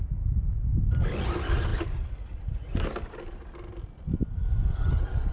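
Radio-controlled car driving on rough asphalt, with two bursts of hissing tyre and motor noise as it passes close, and a faint thin whine a few seconds later as it runs off. A heavy low rumble lies underneath.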